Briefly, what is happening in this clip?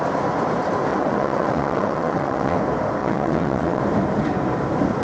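A heritage passenger train running along the line, heard from a coach window: a steady rumble of wheels on rail.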